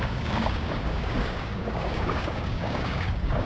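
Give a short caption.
Wind noise on the microphone over irregular splashing of legs wading through shallow sea water.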